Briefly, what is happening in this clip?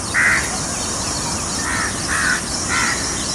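Harsh cawing bird calls in several short groups of two or three, over a steady high hiss.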